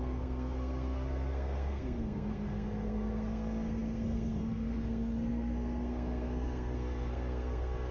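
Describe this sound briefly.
Yamaha R3's 321 cc parallel-twin engine under hard acceleration at track speed. Its pitch climbs steadily through each gear and drops sharply at each upshift, several times over. A strong low rumble of wind noise runs underneath.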